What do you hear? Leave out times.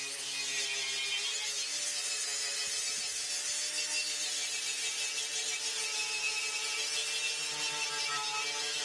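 Electric angle grinder with a wire wheel brush running steadily, its motor whine under the scratch of the wire bristles scouring the painted metal grille of a 1953 Ford F100 truck, stripping it to check for rust before primer.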